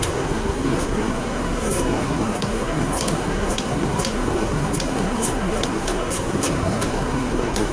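Scissors snipping yarn: a string of short, crisp snips at an irregular pace of about two a second as a yarn tassel's ends are trimmed.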